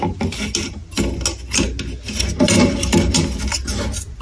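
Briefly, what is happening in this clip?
A small screwdriver turning and scraping on the metal terminal screws of a plastic smoke-detector base as wires are fastened under them, giving irregular clicks, taps and rubbing scrapes.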